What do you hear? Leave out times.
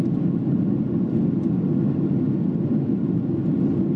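Cabin noise of a Boeing 767-300ER on its landing rollout.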